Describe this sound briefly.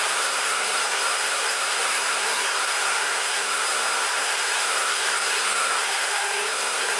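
Router spindle of a WorkBee CNC running at high speed with a steady high whine while an end mill cuts 6061 aluminium.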